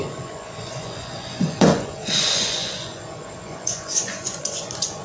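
A smartphone set down on a wooden tabletop with one sharp knock about one and a half seconds in, followed by a short hiss. Then a run of small light plastic clicks as a clip-on phone lens is handled.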